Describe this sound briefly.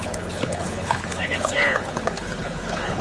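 Pickleball rally: paddles striking the plastic ball in a series of sharp pocks.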